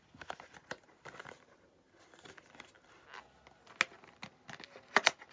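Cellophane wrap being torn off a cosmetics carton and the carton opened: crinkling and tearing with a few sharp clicks, the loudest about four and five seconds in.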